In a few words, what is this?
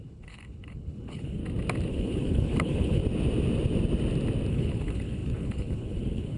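RC glider motor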